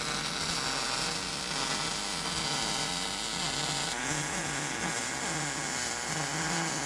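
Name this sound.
welder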